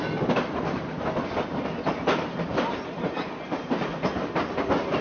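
A moving train heard from aboard: the car's wheels click irregularly over rail joints above a steady running noise.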